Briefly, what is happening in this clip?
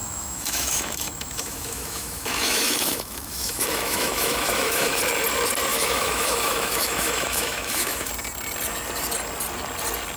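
RC scale rock crawler's electric motor and gears whirring as it creeps up a rock slab, with tyres scraping and ticking on the stone.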